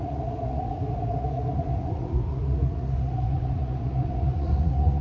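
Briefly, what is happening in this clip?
Cabin of an MTR East Rail Line R-Train electric multiple unit: a steady low hum while it stands at the platform.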